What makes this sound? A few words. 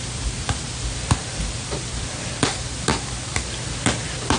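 touchscreen taps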